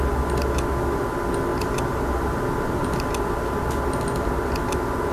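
Computer mouse clicking lightly about ten times at uneven intervals, while on-screen annotations are drawn, over a steady low electrical hum.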